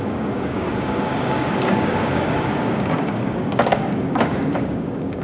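Hands working in a car's engine bay, undoing cables and plastic clips: three sharp clicks and knocks in the second half, over a steady background hiss.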